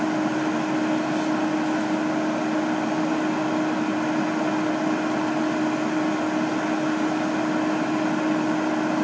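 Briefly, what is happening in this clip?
Fire engine running steadily: a constant droning hum that holds one pitch and level throughout.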